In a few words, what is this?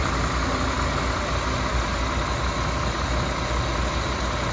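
truck engine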